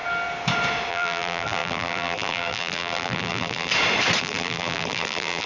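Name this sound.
level crossing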